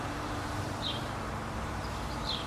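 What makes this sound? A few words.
bird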